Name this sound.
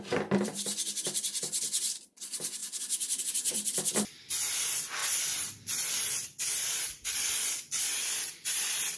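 sandpaper, spray can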